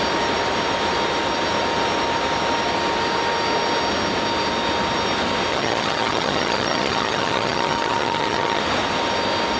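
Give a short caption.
Steady, loud rush of engine and wind noise inside a military cargo aircraft's hold in flight with the rear ramp open, with a constant whine running through it.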